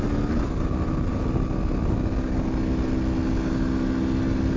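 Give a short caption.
Honda XR 250 Tornado single-cylinder four-stroke engine, fitted with a 3 mm oversize piston, running steadily at high highway speed under heavy wind noise.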